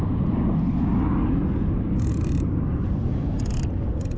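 Wind buffeting an action-camera microphone over the open sea, with boat and water noise. Three short bursts of rapid high ticking cut in near the middle and end.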